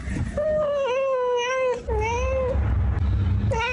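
Domestic cat meowing loudly: a long, drawn-out meow, then a shorter one, then another starting near the end.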